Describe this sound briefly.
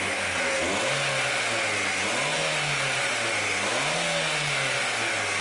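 Volkswagen Gol's AP four-cylinder engine revved by hand at the throttle linkage.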